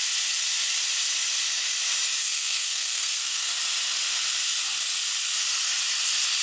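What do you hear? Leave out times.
0-6-0 saddle-tank steam locomotive starting away.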